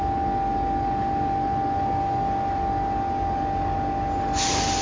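Electric double-deck passenger train standing at an underground platform, its onboard equipment giving a steady hum with a constant high-pitched whine over a low rumble. Near the end a sudden loud hiss cuts in.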